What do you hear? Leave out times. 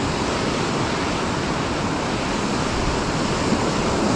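Waves breaking and washing on a beach, with wind on the microphone. The noise swells and falls.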